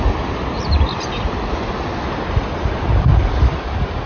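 Wind rumbling on the microphone in uneven low gusts on an open clifftop, with a bird chirping faintly a few times about a second in.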